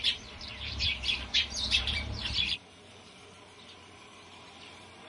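Sparrow chirping close up inside a nest box: a quick run of sharp, repeated chirps over a low rumble, stopping abruptly about two and a half seconds in and leaving only a faint background.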